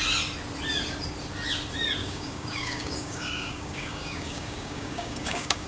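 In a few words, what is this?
bird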